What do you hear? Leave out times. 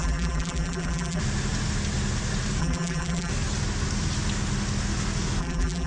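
Steady sizzle of onions and peppers sautéing in olive oil over medium heat, over a low steady hum.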